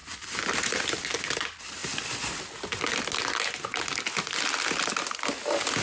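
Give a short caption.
Cardboard shipping box being opened and bubble wrap and plastic wrapping crinkled and pulled as a package is unpacked.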